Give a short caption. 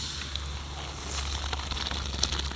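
Hot boiled rice and water being poured from a metal cooking pot into a bowl.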